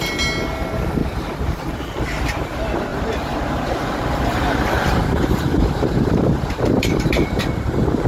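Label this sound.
hammer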